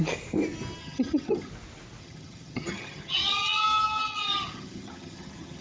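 A lamb bleating: one long, high call about three seconds in, its pitch dipping at the end. Before it come a few brief knocks and short sounds.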